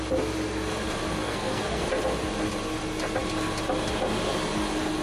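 Rollback tow truck running, its winch whining steadily as it lets the car down the tilted bed; the whine stops near the end.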